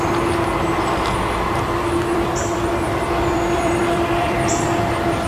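Steady rumble of a freight train's diesel locomotives, not yet in sight, with a constant low hum running through it. Short high bird chirps come and go over it.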